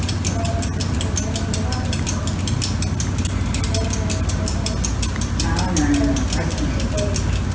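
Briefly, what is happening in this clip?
Kenmore ceiling fan running, its motor giving a steady low hum under a fast, light ticking.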